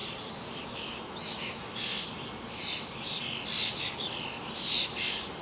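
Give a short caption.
Black-capped chickadee fledgling begging to be fed by its parent.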